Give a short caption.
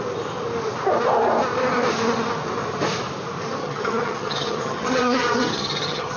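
Common green bottle flies buzzing as they fly in and around a crowded cluster.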